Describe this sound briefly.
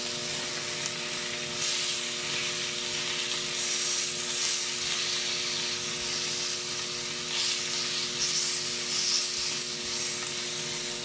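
Thin slices of meat sizzling on a ridged electric grill plate: a steady hiss that flares up in short spells as a fork turns and presses the slices, over a faint steady hum.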